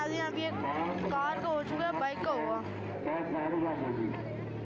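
A car engine running with a steady low hum under loud voices, the voices strongest in the first half.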